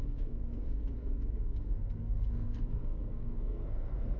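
Jeep Wrangler JK Unlimited driving at a steady pace: a continuous low rumble of engine and tyres, with scattered sharp ticks.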